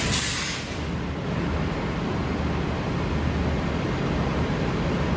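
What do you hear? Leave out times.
Diesel railcar set's underfloor engines idling with a steady low hum.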